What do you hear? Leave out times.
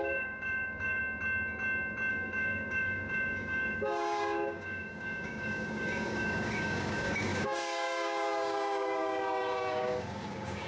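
Diesel freight locomotive horn sounding a long blast, a short one and another long one as the train nears and passes, the last blast dropping in pitch as the locomotives go by. After it comes the steady rumble and clickety-clack of freight cars rolling past on the rails.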